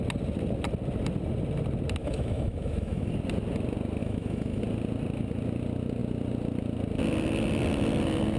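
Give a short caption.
Off-road vehicle engine running hard and revving, its pitch rising and falling, heard from on board with rattling and clatter over rough ground. The sound changes abruptly a few times where clips are cut together.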